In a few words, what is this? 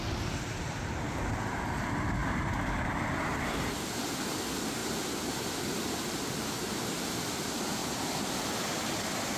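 stream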